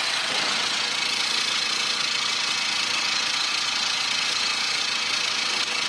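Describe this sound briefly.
Small single-cylinder petrol engine on a motorized skateboard running steadily.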